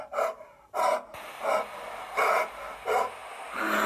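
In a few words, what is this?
human breathing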